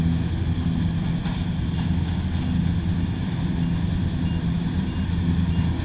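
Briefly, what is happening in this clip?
Kubota rice combine harvester running steadily as it cuts and threshes standing rice.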